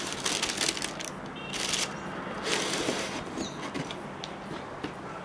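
Tissue paper rustling and a cardboard shoe box being handled: a run of rustles and scrapes as the box lid is closed, with a few light knocks.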